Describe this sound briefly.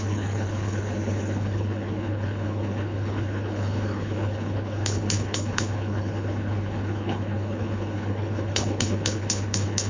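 A steady mechanical hum from a fan or motor, with three short runs of rapid sharp clicking.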